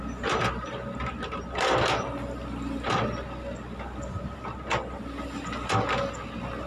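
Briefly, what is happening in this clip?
Caterpillar hydraulic excavator digging: the diesel engine runs steadily under repeated sharp metal clanks and knocks from the bucket and arm as they work in the soil.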